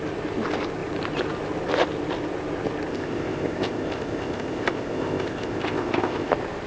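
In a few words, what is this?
bird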